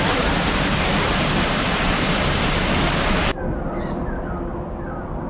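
Steady rush of flowing water, with a few faint bird chirps through it, which stops abruptly about three seconds in. After that, small birds chirp faintly over a low background, short falling chirps about twice a second.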